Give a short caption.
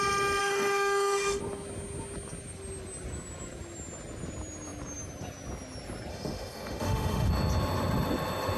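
CNC router spindle running with a steady high whine.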